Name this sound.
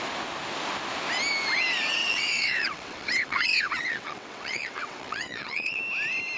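surf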